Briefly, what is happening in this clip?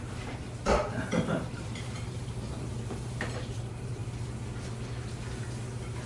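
Cooking utensils clinking and scraping against a metal pot and frying pan, with a handful of sharp knocks.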